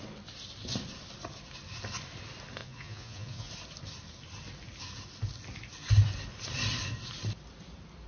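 Wooden rolling pin rolling back and forth over floured dough on a baking mat: soft irregular rumbling and light knocks, with one louder thump about two-thirds of the way through.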